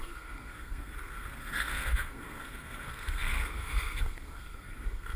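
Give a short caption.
Snowboard scraping and skidding over chopped-up snow on a steep mogul run, the scrape swelling and fading with each turn, with wind buffeting the helmet camera's microphone. Several sharp knocks come through as the board rides the bumps.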